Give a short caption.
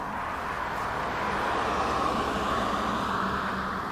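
A car passing on a road.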